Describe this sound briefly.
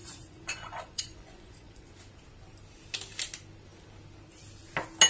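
A small white ceramic bowl clinking against a glazed clay dish while cookie dough is kneaded by hand. The clinks are light and come in three quick pairs.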